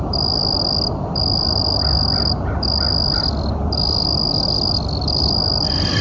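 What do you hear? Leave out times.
A night chorus.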